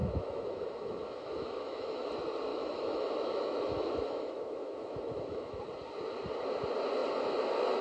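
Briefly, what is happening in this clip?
Outdoor seaside ambience: a steady rush of surf and wind, with low thumps of wind buffeting the microphone.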